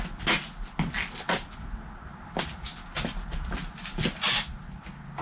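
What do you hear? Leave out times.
Scattered knocks and plastic clatter as a quad's body panels and fasteners are taken off.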